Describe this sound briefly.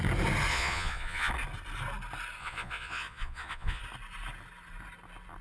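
A motorcycle crash on asphalt: a rush of scraping with a string of sharp knocks as the rider and the camera tumble and slide along the road.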